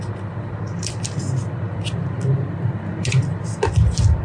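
Scissors snipping paper in a few short, sharp clicks, then a soft knock near the end as the scissors are laid down on the table.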